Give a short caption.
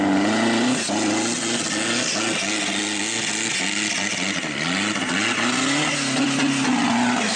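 Off-road buggy engine revving hard under load, its pitch rising and falling again and again as the throttle is worked.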